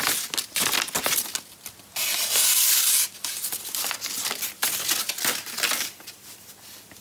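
Paper being sliced by a sharp Kai Seki Magoroku Moegi kitchen knife, its blade testing its edge: crackling and rustling of paper, with one longer steady slice about one and a half seconds in, then scattered rustles that die away about five and a half seconds in.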